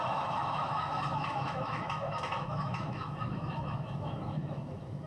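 Audience laughter from a stand-up comedy recording playing in the truck cab, rising just after the punchline and dying away near the end. Under it runs the steady drone of road and engine noise inside the cab at highway speed.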